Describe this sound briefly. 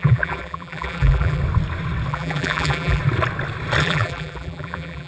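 Whitewater rapids rushing and splashing around a kayak, heard from a camera on its deck, with low rumbling buffeting on the microphone.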